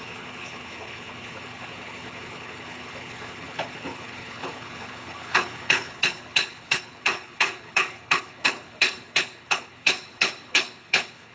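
A truck engine idles steadily. About five seconds in, a hammer starts striking the metal of a dump truck's body in an even run of sharp blows, about three a second.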